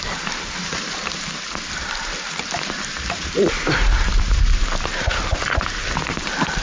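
Dry brushwood bundle crackling and rustling with many small snaps as the load is shifted and the rope pulled tight, with a low rumble coming in about halfway.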